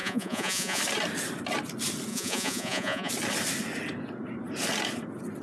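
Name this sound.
leaves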